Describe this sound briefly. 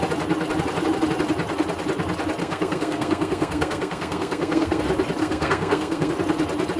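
CNY portable embroidery machine stitching a design: the needle bar runs at a fast, steady rate while the hoop carriage shifts the fabric, and the machine's running sound is even throughout.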